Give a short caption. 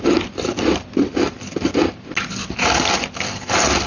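Purple crushed ice being chewed close to the microphone: rapid, continuous crunching and grinding of the icy granules between the teeth.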